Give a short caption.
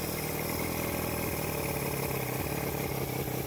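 A Johnson 115 V4 two-stroke outboard running with its cowling off, at a steady idle.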